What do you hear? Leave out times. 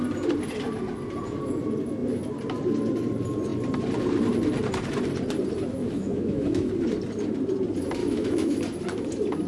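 A flock of fancy pigeons cooing together in a dense, continuous, overlapping chorus, with scattered sharp clicks throughout.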